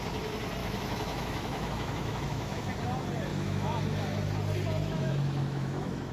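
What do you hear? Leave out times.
Heavy road traffic at close range: buses and trucks running in a slow queue.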